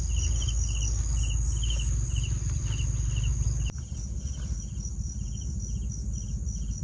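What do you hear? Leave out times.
Insects chirping.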